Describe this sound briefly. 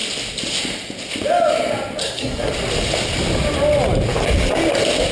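Indistinct voices calling out, with no clear words, over the shuffle and footfalls of players moving on a concrete floor.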